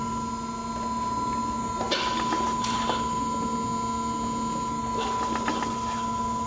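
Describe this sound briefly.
Mark 1848 hydraulic surface grinder running, a steady hum from its hydraulic drive while the table traverses back and forth.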